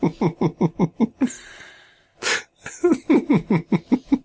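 A person laughing in two runs of quick ha-ha-ha pulses, about seven a second, with a sharp breath between them.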